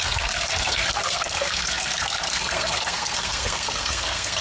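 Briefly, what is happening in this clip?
Water trickling and splashing steadily into a small garden pond from the outflows of a bog filter and aquaponics setup, including two watering-can spouts pouring into the water.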